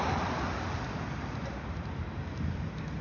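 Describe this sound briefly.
Steady low rumble of road traffic and a freight train crossing a bridge.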